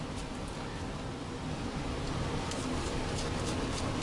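Low steady background hum with a few faint clicks in the second half from hands handling an Andis Master clipper and its blade. The clipper is not yet running.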